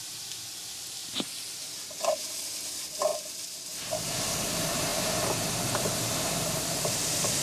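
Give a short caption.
Food sizzling in a frying pan on a gas stove, with a few sharp clicks of a utensil against the pan.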